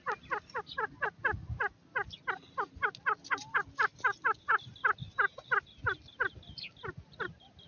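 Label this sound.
francolin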